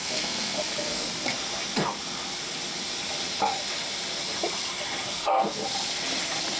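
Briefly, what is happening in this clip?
Kitchen tap running steadily into a pan in a steel sink, broken by about eight short coughs and spits.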